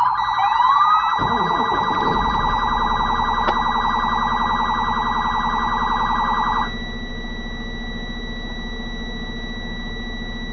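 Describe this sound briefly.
Police sirens sounded as a wake-up call to truckers parked on an exit ramp.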